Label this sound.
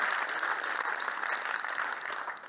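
applause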